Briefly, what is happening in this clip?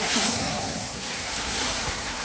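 Running noise of a moving passenger train with wind rushing past.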